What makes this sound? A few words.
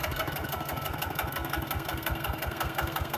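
engine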